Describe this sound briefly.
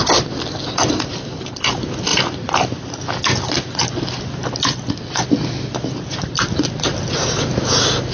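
A person chewing food with loud, irregular crunches and wet mouth clicks and smacks throughout.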